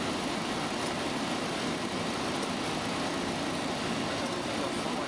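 Steady rushing of airflow and jet engine noise inside a Boeing 737 cockpit during the approach, even in level throughout.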